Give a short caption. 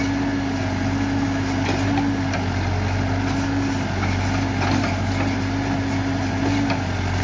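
Hidromek 102B backhoe loader's diesel engine running steadily while its backhoe arm digs out a tree stump, with a few sharp knocks.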